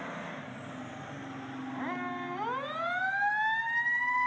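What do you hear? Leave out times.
Fire truck's engine running as it pulls out.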